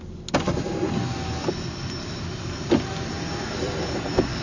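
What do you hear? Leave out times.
Long intermodal freight train rolling past, heard from inside a car with a steady low hum and scattered rain ticks on the car.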